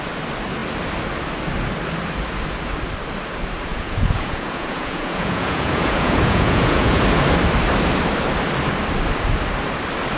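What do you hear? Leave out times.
Sea waves breaking and washing on a rocky shore, a steady rush that swells in slow surges, with wind gusting on the microphone and giving a low rumble and a few buffeting thumps.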